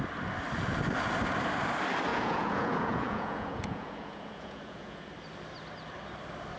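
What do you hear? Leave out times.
A car passing close by on an asphalt road.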